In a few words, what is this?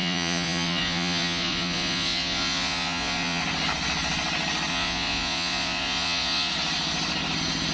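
circular saw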